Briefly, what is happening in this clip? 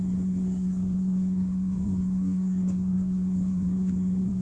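Evinrude 115 E-TEC two-stroke outboard running steadily at planing speed, a loud even hum that holds one pitch throughout.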